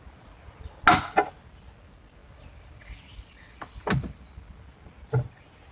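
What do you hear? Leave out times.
Insects trilling steadily at a high pitch, with brief gaps.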